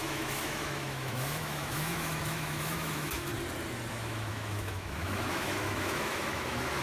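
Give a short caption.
Folkrace car engine running loud and revving, its pitch rising and falling repeatedly.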